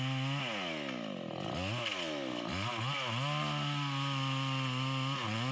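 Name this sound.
chainsaw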